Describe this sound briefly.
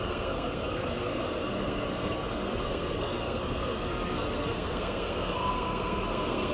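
Pesa Gama SU160 diesel locomotive running steadily at low speed as it creeps in to couple onto the passenger coaches.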